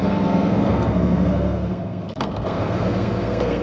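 Semi truck's diesel engine pulling steadily under load, heard from inside the cab as it accelerates up the on-ramp. About two and a half seconds in the sound briefly drops away with a click, then comes back.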